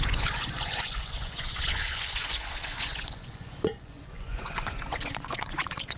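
Hot water poured over chicken feet in a metal pot for about three seconds, then a knock and hands splashing and rubbing the feet in the water to loosen the skin.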